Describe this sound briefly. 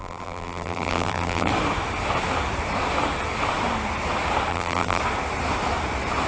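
ICE high-speed train running through the station.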